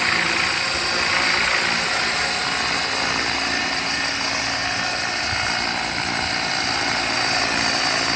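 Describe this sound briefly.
500-size RC model helicopter flying: steady rotor whir with a high motor whine, its pitch sliding up and down as it manoeuvres.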